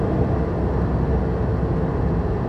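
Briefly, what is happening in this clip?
A car's engine and road noise heard from inside the cabin as it drives.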